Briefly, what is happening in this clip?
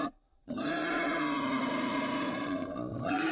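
Wild boar calling.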